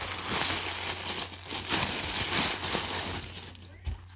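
Clear plastic bag crinkling and rustling as it is pulled off a wristwatch and its display pillow by hand, dying away about three and a half seconds in. A single low thump near the end.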